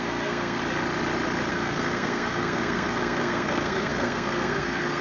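Inficon Vortex Dual refrigerant recovery machine running with a steady mechanical drone, its compressor pulling refrigerant out of an air-conditioning unit.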